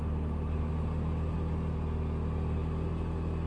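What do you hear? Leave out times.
Engine of a side-by-side off-road vehicle running steadily under way, heard from the seat.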